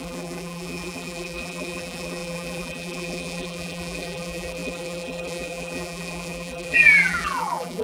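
Left main spindle of a Mori Seiki NZ-2000 CNC turning center running at 3,000 RPM with a steady high whine over a low hum. About six and a half seconds in, the spindle brakes to a stop: the whine jumps louder and falls quickly in pitch, leaving only the machine's low hum.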